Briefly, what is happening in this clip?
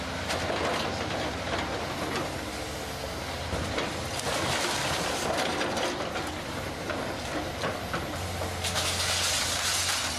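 Komatsu PC490LC hydraulic excavator's diesel engine running steadily while its demolition grapple tears at a brick wall: bricks and rubble crack and clatter down onto the debris pile.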